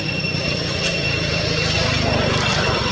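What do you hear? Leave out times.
Outdoor background sound.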